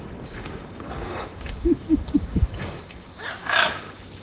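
Scarlet macaw giving a short squawk about three and a half seconds in, over a steady drone of insects.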